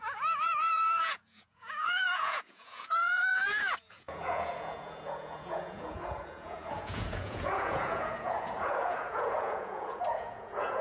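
A small dog barking in three quick bursts of high, wavering barks, then a long, dense wash of noise that cuts off just before the end.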